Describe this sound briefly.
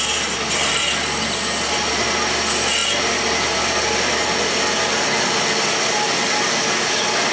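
Horizontal metal-cutting band saw running, its blade cutting steadily through a steel pipe as the hydraulic feed lowers the saw head. The sound is a continuous metallic rasp over the motor's hum.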